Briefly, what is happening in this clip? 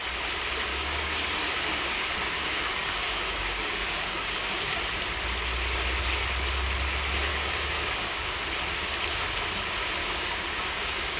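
Fast-flowing brook rushing over a stony bed.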